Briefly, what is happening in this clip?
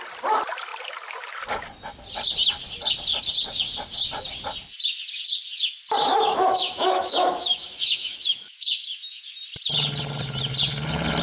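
A string of animal calls.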